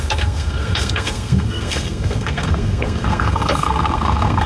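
Fingers turning out the sump drain plug of a Rover P6 V8 engine, with small clicks and scrapes of the plug on its threads. About three seconds in, a thin stream of water starts trickling from the sump into a drain pan: water in the engine oil, the sign of a badly damaged engine.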